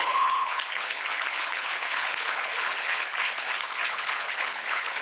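Audience applauding, many people clapping steadily. A short high whistle from the crowd rises and holds about half a second in.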